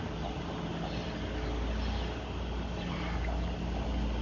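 A steady low rumble with a faint hum in it, unchanging throughout.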